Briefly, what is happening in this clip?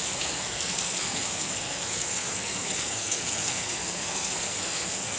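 Steady rain falling: an even, high hiss with faint pattering of drops, unchanging throughout.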